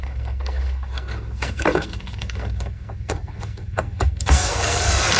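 Light clicks of a Roomba's plastic side brush and screw being handled, then, about four and a half seconds in, a louder second-long stretch of scraping noise as a screwdriver drives the side-brush screw home.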